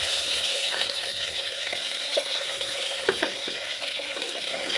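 Chopped onions and shallots sizzling steadily in hot oil in an earthenware pot as they sauté, with a few faint clicks about halfway through.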